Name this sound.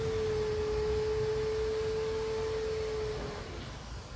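motor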